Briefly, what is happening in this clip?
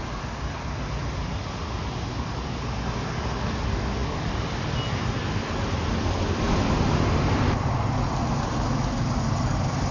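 Road traffic.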